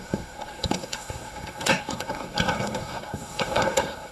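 Small clicks and taps of metal and plastic parts as a Daisy 188 BB pistol's internals are handled and fitted back together, with one sharper click about two seconds in.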